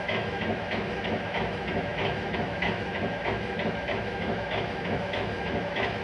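Epson L120 inkjet printer printing a page: a steady mechanical run with regular ticks about three times a second.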